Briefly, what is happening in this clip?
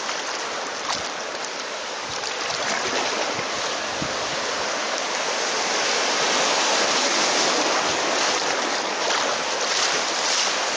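Rushing water of a creek riffle around a kayak, with a few brief sharper splashes.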